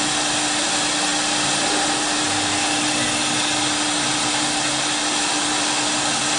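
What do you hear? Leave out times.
HG-1325 wood CNC router's high-speed spindle running after the program is started, a steady high whine over a rushing hiss.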